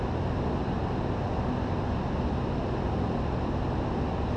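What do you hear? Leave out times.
Steady, even rumble and rush of a go-kart running on an indoor track, picked up by a camera mounted on the kart, with a faint low hum underneath.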